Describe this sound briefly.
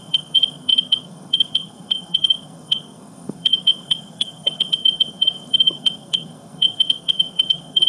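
Ludlum survey meter's audio speaker giving high-pitched clicks, one per count from a 44-9 pancake Geiger-Mueller probe.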